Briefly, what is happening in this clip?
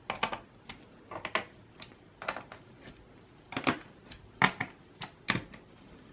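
Plastic clicks and light knocks from a Lenovo ThinkPad E480 laptop's bottom cover as it is pressed down and snapped into place by hand.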